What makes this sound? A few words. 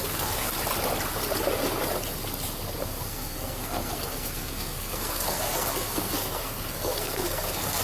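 waves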